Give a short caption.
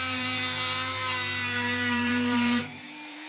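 Electric grinders grinding a steel knife blade made from an old bearing.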